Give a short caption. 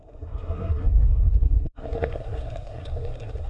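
Muffled underwater noise picked up through a camera housing.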